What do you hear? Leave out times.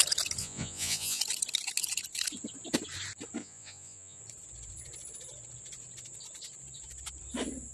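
A hand file scraping and clicking in irregular strokes over a weld bead on a steel hydraulic shaft, cleaning and levelling the weld.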